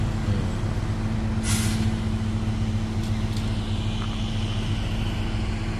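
Heavy diesel engine running at a steady pitch, with a short hiss of air about two seconds in, typical of a truck's air brakes.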